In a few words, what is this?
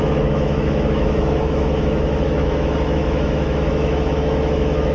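boat engine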